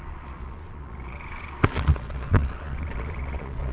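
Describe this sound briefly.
Distant fireworks shells booming.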